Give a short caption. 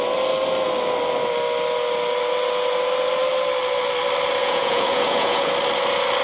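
FPV quadcopter's electric motors and propellers whining at a steady pitch, several close tones together over a rushing hiss.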